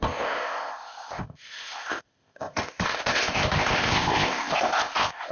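Packaging handled by hands: rustling and crackling with sharp clicks, in short stretches at first, then a longer, louder crackling run from about two and a half seconds in.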